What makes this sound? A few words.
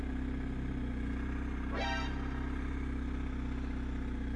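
motorcycle engine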